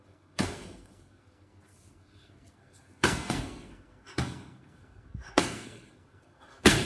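Gloved strikes smacking into Thai pads during Muay Thai pad work: about seven sharp slaps, each with a short room echo. There is one near the start, a quick pair about three seconds in, then more every second or so, the loudest near the end.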